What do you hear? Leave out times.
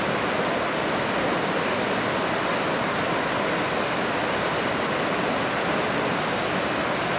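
The Rhine Falls: a large river waterfall's steady rushing whitewater and churning river below, an even unbroken noise.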